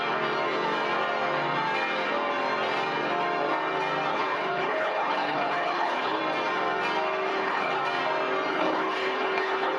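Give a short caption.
Full peal of the Stiftskirche Herrenberg's church bells, some twenty bells swinging at once, heard up close inside the belfry. The strokes overlap into a dense, unbroken ringing that stays loud and even throughout.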